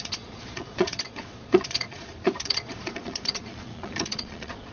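Ratchet of a small torque wrench on a long extension clicking in short runs, one run a little under a second apart, as the wrench is swung back and forth to tighten the oil pickup pipe bolts.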